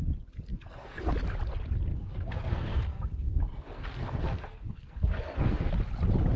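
Wind rumbling on the microphone over shallow seawater sloshing and splashing in uneven surges.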